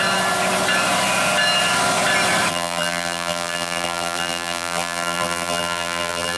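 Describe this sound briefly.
Pair of EMD SD70M-2 diesel-electric locomotives passing close by, their turbocharged V16 two-stroke engines running under a continuous rumble of wheels on rail.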